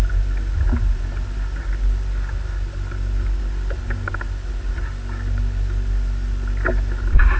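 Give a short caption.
Sea water sloshing against a plastic sit-on-top kayak hull, with a steady low rumble and a handful of sharp knocks and thumps on the hull as a fish is fought and landed.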